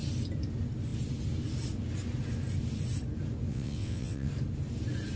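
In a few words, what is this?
hairbrush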